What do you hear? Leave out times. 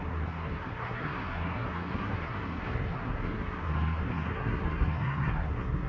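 Outdoor ambience of distant road traffic.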